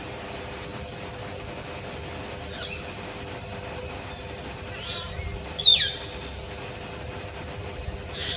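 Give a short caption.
Common hill myna calling: loud, shrill whistles that sweep steeply downward in pitch.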